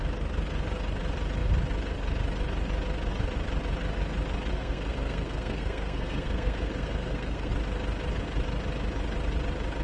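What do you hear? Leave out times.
Nissan Cabstar truck's diesel engine running steadily to drive the hydraulics of its Multitel MT222AZ boom lift while the boom raises the basket, with a few dull thumps.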